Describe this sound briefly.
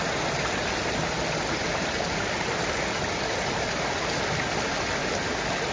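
Shallow, rocky creek running steadily over stones, a constant even sound of flowing water close by.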